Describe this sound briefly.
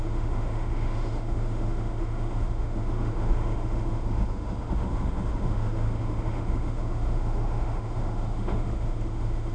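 A motor vehicle's engine running at a steady speed: a constant low drone.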